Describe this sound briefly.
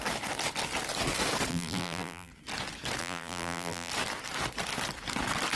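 Plastic courier mailer bag crinkling as it is handled and opened by hand.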